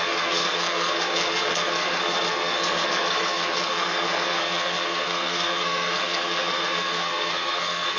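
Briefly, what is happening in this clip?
Tricopter's electric motors and propellers running steadily in flight: a constant whine made of several steady tones over a rushing hiss, picked up by a phone carried on the craft.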